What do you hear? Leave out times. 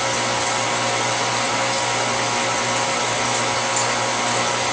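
Steady electrical hum of an aquarium's filter pump, with a faint wash of water beneath it.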